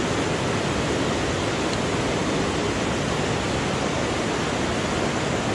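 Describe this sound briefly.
Fast stream water rushing over rocks in a shallow riffle close to the microphone: a steady, loud, even rush that does not change.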